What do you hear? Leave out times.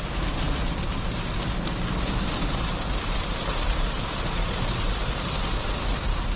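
Toyota Fortuner's 3.0-litre D4D four-cylinder turbodiesel running steadily on the move, with tyre and road noise and rain on the vehicle.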